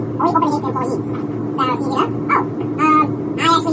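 Indistinct voices in the background, in short broken phrases, over a steady low hum.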